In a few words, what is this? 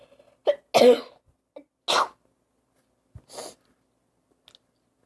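cough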